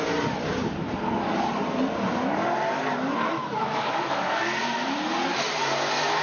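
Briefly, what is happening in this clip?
Two drift cars running in tandem, their engines revving up and down as the throttles are worked, over the screech of tyres spinning and sliding.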